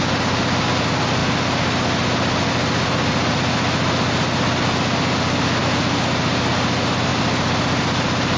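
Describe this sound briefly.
A steady, even hiss-like noise.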